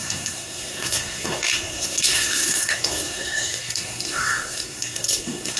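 Thick curd pouring out of a container onto sliced onions in a steel bowl: faint wet plops and a few light clicks, mostly in the first half.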